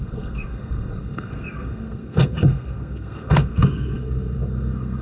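Four sharp knocks on the boat around the middle, then an electric trolling motor starts running with a steady low hum.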